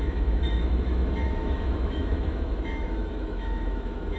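Diesel freight train rumbling steadily at a distance as it pulls into a siding.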